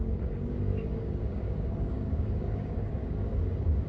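A steady low rumble, outdoor background noise with no distinct events.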